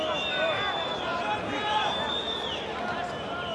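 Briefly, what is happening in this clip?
Arena crowd noise: many voices shouting and chattering at once.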